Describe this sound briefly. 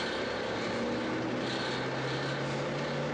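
Heavy diesel truck engine running loud and close.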